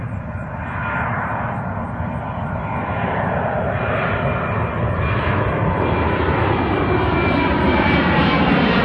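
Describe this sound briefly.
Twin-engine jet airliners flying low overhead. In the first pass the jet noise swells steadily louder, with a steady high whine and sweeping tones as the plane goes over.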